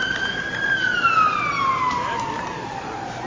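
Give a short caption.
An emergency-vehicle siren in a slow wail.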